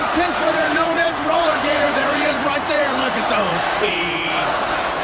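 Voices talking over steady crowd noise in an arena, with a brief high tone about four seconds in.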